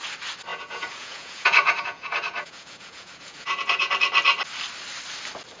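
Cloth rubbed hard against the metal head of an old hand-operated hot-foil arming press, squeaking in strokes: a short one about half a second in, then two longer ones around one and a half and three and a half seconds in.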